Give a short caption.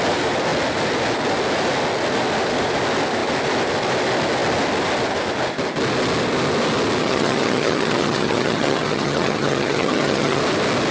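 Fireworks barrage.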